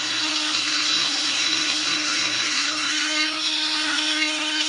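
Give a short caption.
Small hobby lathe's electric motor running steadily with a whine, spinning a balsa float body while sandpaper is held against it to shape it, adding a sanding hiss.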